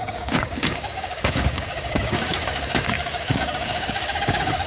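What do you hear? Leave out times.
Electric motor and gearbox of a Traxxas TRX-4 RC crawler whining, the pitch wavering with the throttle, over the clicking and scraping of its tyres on rock.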